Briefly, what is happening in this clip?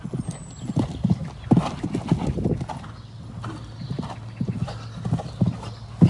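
A horse's hooves thudding on a sand arena as it canters under a rider, in uneven clusters of dull beats that grow louder and fade as the horse passes near and away.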